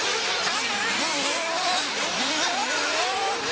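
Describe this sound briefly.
Several 1/8-scale nitro RC buggies' small two-stroke glow engines running on a dirt track, their high whines overlapping and constantly rising and falling in pitch as they rev up and back off.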